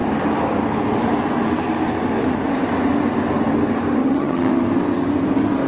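Engines of a field of short-track race trucks running together around the oval, a steady loud drone with a slightly wavering pitch.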